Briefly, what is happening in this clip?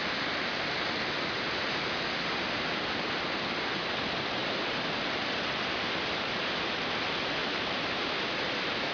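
Loud, steady rush of water pouring through a flood spillway.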